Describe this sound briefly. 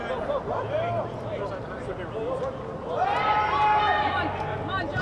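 Calls and chatter of players and spectators during an indoor soccer game.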